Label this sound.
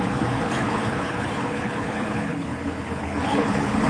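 wheel loader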